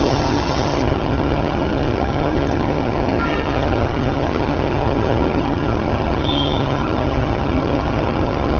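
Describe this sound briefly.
Steady low rumble with a hiss over it: the background noise of a commercial kitchen.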